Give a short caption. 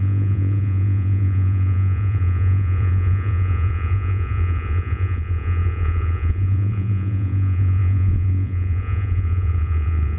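Honda Grom's 125 cc single-cylinder engine running under the rider, heard from a camera on the bike. Its pitch rises and drops a few times with throttle and gear changes.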